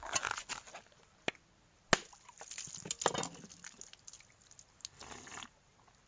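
A blade chopping and scraping at a coconut: a few sharp separate knocks with short scraping sounds between them.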